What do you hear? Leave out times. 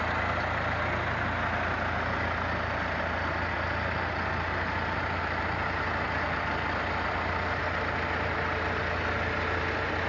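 Case IH 885 tractor's diesel engine running steadily at low revs while the tractor drives slowly.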